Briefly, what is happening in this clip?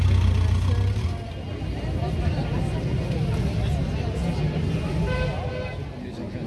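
Vintage car engine running.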